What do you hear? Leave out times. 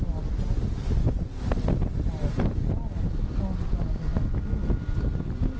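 Wind buffeting the camcorder microphone: a loud, continuous low rumble with gusty fluctuations.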